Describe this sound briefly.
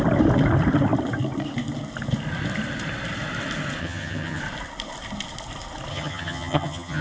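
Water sloshing and gurgling around an underwater camera.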